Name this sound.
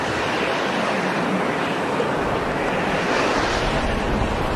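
wind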